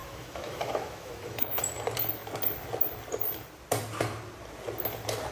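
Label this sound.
pepper mill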